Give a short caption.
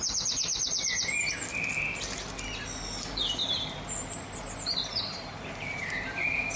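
Songbirds chirping and singing: short whistled notes and sweeps with fast trills, coming in bursts throughout.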